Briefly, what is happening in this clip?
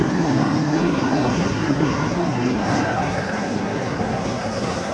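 Propane shrink-wrap heat gun running steadily as it shrinks the plastic cover down onto the boat.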